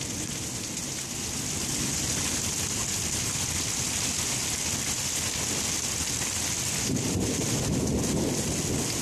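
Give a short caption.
Thunderstorm: steady rain hissing, with several low rolls of thunder.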